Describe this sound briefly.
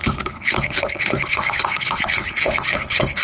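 A metal spoon stirring a wet paste in a glass bowl, making a fast run of clinks and scrapes against the glass.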